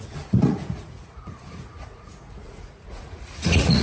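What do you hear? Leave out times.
A monkey's short squeaks and calls: a few brief sounds.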